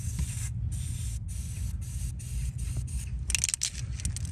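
Aerosol can of purple antiseptic spray hissing in repeated short bursts onto a donkey's freshly trimmed hoof. A brief cluster of sharp clicks comes about three and a half seconds in.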